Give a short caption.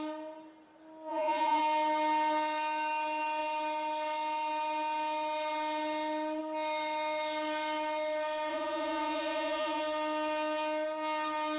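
Locomotive air horn of an arriving Indian Railways express train, held as one long steady note.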